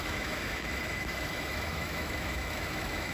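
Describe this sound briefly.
Volkswagen Tiguan Allspace's 1.4 TSI four-cylinder petrol engine idling with a steady low rumble.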